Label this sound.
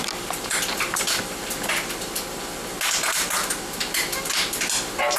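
dog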